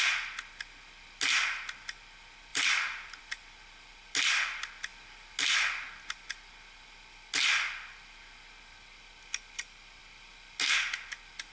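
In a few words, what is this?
rifle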